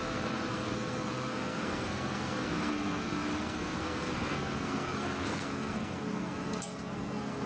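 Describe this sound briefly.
Interior sound of a 1997 Nova Bus LFS under way: the engine and drivetrain running with a steady whine over road noise.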